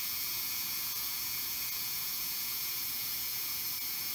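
Steam hissing steadily from the pressure-release valve of a Pampered Chef Quick Cooker electric pressure cooker during a quick release, as the built-up pressure vents after cooking.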